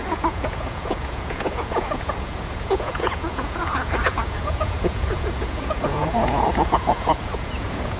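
A flock of German bush chickens clucking faintly while foraging: short, scattered clucks from several birds, with a busier run about six to seven seconds in.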